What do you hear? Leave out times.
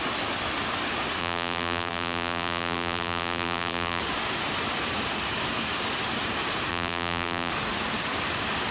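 Artificial waterfall pouring down tiers of man-made rock into a pool: a steady, even rush of falling and splashing water.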